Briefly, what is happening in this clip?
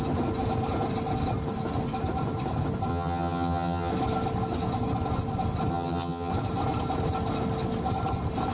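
Steady mechanical hum and rumble of a vehicle test rig under the car's wheels.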